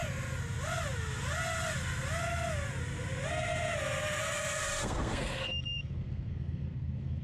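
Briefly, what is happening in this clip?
FPV quadcopter's motors whining.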